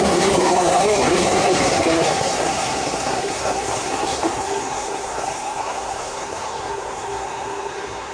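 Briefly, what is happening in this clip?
Two coupled SNCF electric locomotives running light past on the main line.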